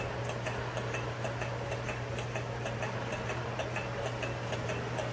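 Small Stirling engine running on the heat of a wood stove, ticking evenly about three to four times a second, over a low steady hum.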